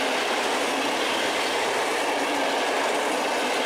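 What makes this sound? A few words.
freight train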